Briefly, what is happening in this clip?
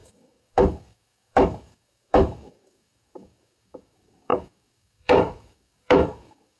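Repeated heavy blows on a timber girt, driving it into its joint in a wall post.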